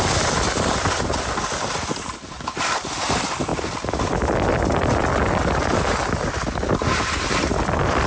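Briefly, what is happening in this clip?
Wind buffeting the microphone of a camera carried by a downhill skier, over the rushing scrape of skis on packed, groomed snow.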